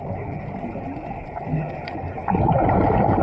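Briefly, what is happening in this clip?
A scuba diver breathing through a regulator underwater, heard muffled in a camera housing.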